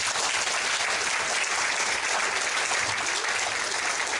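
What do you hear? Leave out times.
An audience applauding, the clapping starting a moment in and going on steadily.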